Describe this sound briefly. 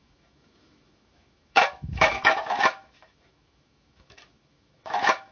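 Hard plastic slow-juicer parts knocking and clattering as they are handled, in three short bursts.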